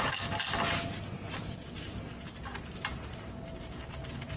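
Speed wrench ratcheting an outboard's lower-unit bolt out, its pawl clicking about four times a second for the first second. The ratcheting then stops as the bolt comes free, leaving a few faint metallic clinks.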